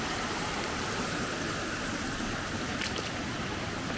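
Steady rush of a rain-swollen creek flowing over a small wooden weir, with one brief click about three seconds in.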